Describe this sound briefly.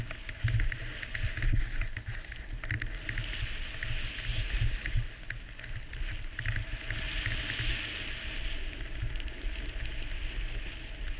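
Snow hissing under a rider sliding through powder, swelling and easing with the turns, over a low rumble on the body-worn camera.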